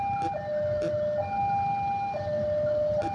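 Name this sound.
crossing alarm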